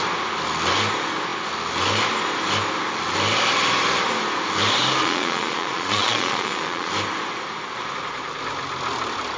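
Hino FM260TI truck's diesel engine running unevenly after an injection pump swap, surging up and down about seven times before running steadier near the end. The mechanic judges from this sound that it is still not right, with a little smoke: the injection pump timing needs resetting.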